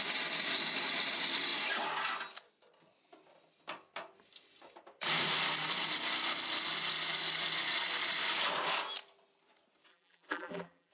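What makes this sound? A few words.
drill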